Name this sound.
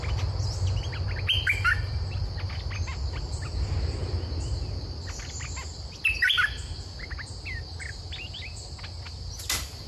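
bulbul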